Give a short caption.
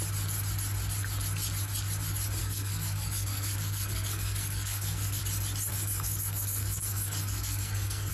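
Victorinox Huntsman pocket-knife blade being stroked back and forth across a 3000-grit sharpening stone, a soft rasping scrape of steel on stone.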